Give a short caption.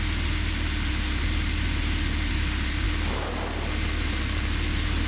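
Robin DR400 light aircraft's piston engine and propeller droning steadily, heard inside the cockpit, on final approach to land. A few faint brief clicks sound over the drone.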